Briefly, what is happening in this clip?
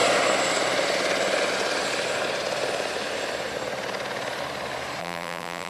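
Helibras AS350 B3 helicopter's single turboshaft engine and main rotor passing close by, with a high turbine whine.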